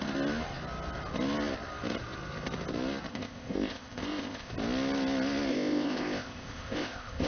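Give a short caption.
Motorcycle engine under way on a dirt trail, its pitch rising and falling over and over as the throttle is opened and closed.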